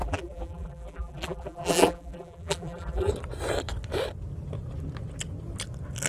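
Close-miked eating sounds: a person biting and chewing fried fish and rice eaten by hand, with several louder crunches spread across the moment between quieter chewing and smacking.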